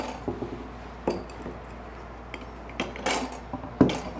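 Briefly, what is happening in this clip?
Irregular clicks, taps and light scrapes of a steel combination square and a marking knife being set against and moved along clamped pine bars while knife lines are marked out.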